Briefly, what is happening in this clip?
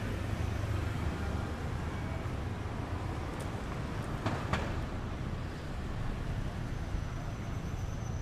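Steady city street traffic: motorbikes and cars passing on the road in an even rumble.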